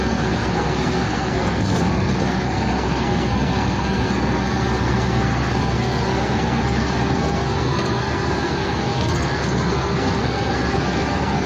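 Steady engine and road noise of a car driving along, heard from inside the cabin.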